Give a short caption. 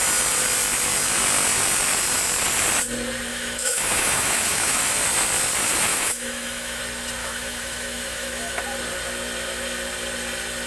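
Motor-driven grinding wheel running with a steady hum.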